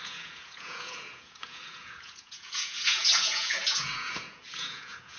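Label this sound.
draining water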